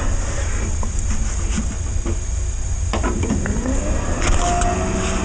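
An eMachines T1090 desktop PC starting up: a faint steady low hum with a few light clicks, a faint rising whine about halfway through, and a brief tone near the end. It sounds good so far, a normal power-on.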